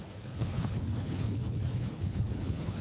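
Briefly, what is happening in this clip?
Wind buffeting the microphone outdoors: a loud, steady low rumble.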